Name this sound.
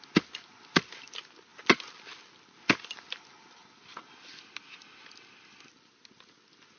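wooden stick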